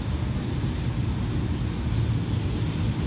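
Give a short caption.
Steady low rumble of a diesel passenger train's engines idling at the platform.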